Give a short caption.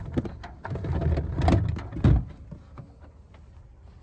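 Camper roof vent fan being worked by hand.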